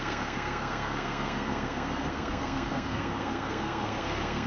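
A hearse's engine running steadily at low speed.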